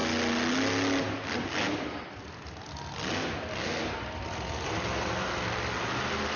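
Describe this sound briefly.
Monster truck engine revving hard and easing off in repeated bursts, loud.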